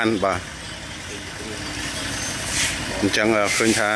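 A motor vehicle's engine running, growing louder over about two seconds between stretches of speech.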